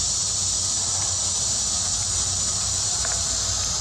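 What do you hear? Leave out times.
A steady chorus of insects in undergrowth, a continuous high-pitched drone with no breaks, over a low steady rumble.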